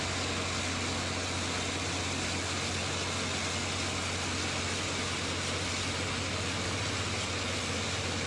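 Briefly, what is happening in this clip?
Ultra-high-pressure water jets of a hydro scarification head blasting a concrete surface, a loud steady hiss over the hum of heavy truck engines.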